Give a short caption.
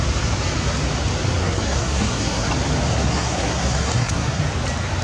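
Steady outdoor rushing noise with a low rumble.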